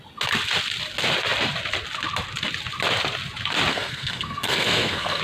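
Dry leaves and twigs crackling and rustling as they are handled, with sharp snaps about once a second. It starts suddenly about two-thirds of half a second in.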